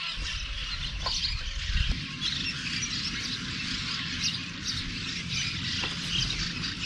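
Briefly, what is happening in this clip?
A dense, continuous chorus of many small birds chirping at once.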